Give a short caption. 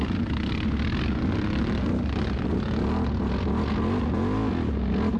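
ATV engine running on a trail ride, its revs rising and falling.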